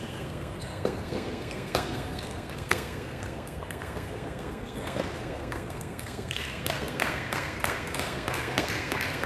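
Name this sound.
table tennis ball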